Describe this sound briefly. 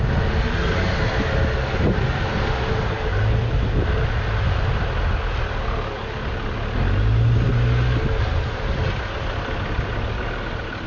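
Off-road 4x4 engine working at low speed over rocks.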